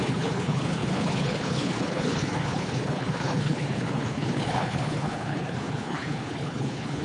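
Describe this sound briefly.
Steady outdoor background noise, a low rumble and hiss like distant traffic, with no distinct monkey calls.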